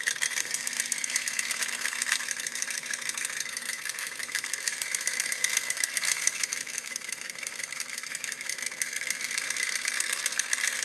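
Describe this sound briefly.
Clockwork spring motor of a vintage ALPS tin wind-up cowboy toy running, a rapid, steady ticking whir of its gears that swells and fades a little as the toy turns.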